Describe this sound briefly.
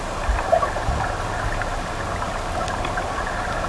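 Flowing creek water heard underwater: a steady, muffled rush with a low rumble and scattered faint ticks and crackles from the turbulent current and bubbles.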